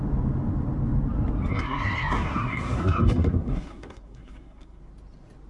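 Car driving with steady road and engine noise, then tires screeching for about a second and a half in a hard stop. After that the noise falls away much quieter.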